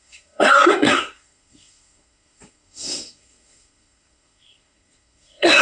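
A woman coughing in two short fits about five seconds apart, each two or three quick coughs, with a faint breath between them: a bite of spicy food has caught in her throat.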